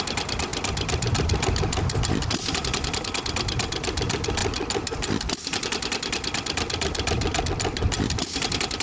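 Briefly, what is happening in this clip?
Stuart Little Major antique hit-and-miss engine running: a fast, even mechanical clatter from the spinning flywheel and valve gear.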